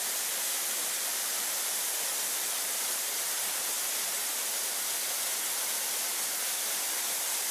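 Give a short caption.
Waterfall pouring into its plunge pool: a steady, loud rush of falling water.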